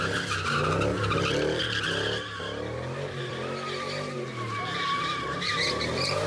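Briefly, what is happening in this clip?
A car doing donuts: its tyres squeal without a break while the engine revs climb and drop back again and again.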